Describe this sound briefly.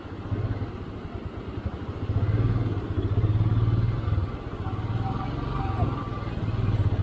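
Motorcycle engine running at low revs and rising and falling under the throttle as the bike is ridden through a stream crossing.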